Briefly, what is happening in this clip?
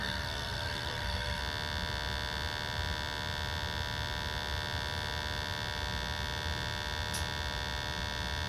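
Steady electric hum with several high steady tones from a Testo 320 combustion analyzer's sampling pump, running while it draws flue gas for a live measurement.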